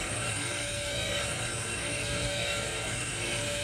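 DeWalt bench grinder's wheel grinding a high-speed steel lathe bit held flat against it, a steady high-pitched hiss over the motor's hum. This is the shaping of one side of a 60-degree threading tool.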